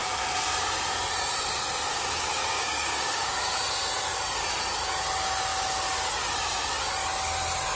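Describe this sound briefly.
Parkside PFS 450 B1 HVLP paint sprayer running steadily while spraying thinned paint: a loud, even whirring hiss from its 450 W blower motor. The hiss wavers gently in tone as the gun sweeps back and forth.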